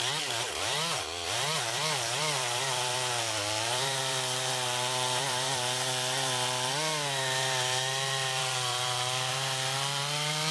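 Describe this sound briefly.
Freshly rebuilt Stihl 026 two-stroke chainsaw running at high revs and cutting through a log, on its first test in wood after a cylinder, piston and carburetor rebuild.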